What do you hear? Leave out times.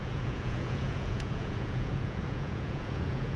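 Steady rushing of river current over rocks, an even hiss with a low rumble under it, and a few faint clicks.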